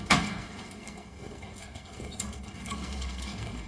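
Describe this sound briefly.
Caged canaries moving about in wire breeding cages: wings fluttering and feet pattering.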